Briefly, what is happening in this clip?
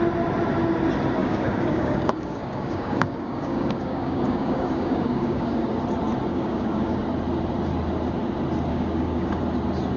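Cabin noise of an Airbus A350 taxiing, heard from a window seat: steady engine noise from its Rolls-Royce Trent XWB engines.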